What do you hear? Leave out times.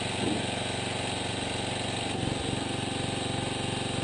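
Small engine of a homemade hydraulic log splitter running steadily while firewood is split, with a few faint knocks of wood.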